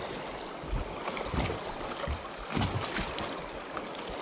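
Wind buffeting the camera microphone and water lapping against a fiberglass bass boat's hull, with a few short knocks on the boat about one and a half and two and a half seconds in.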